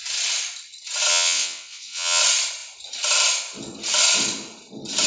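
Chain hoist's chain rattling through the block in even hauls, about one burst a second.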